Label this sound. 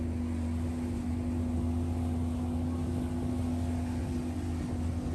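motorboat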